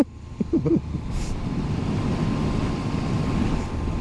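Yamaha MT-09 motorcycle's three-cylinder engine running steadily on the road, a continuous low drone.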